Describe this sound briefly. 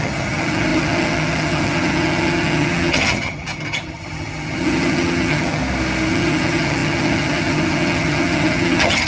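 Daewoo SL55 mini excavator's diesel engine running steadily as the boom and bucket are worked.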